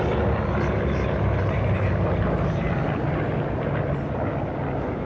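Mitsubishi A6M Zero fighter flying overhead, its radial piston engine and propeller running with a steady low drone.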